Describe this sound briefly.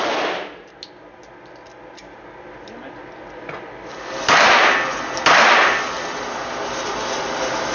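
Four pistol shots from a Walther P22 .22 LR pistol echoing in an indoor range.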